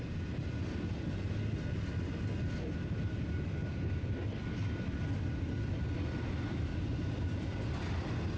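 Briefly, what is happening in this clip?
Freight train cars rolling past: a steady rumble of steel wheels on rail with occasional clatter and a faint steady high-pitched ring above it.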